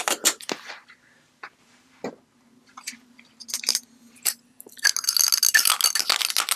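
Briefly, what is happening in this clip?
Long fingernails tapping and scratching on metal and plastic lipstick tubes close to the microphone: rapid clicks and light metallic clinks in several bursts, with short pauses between.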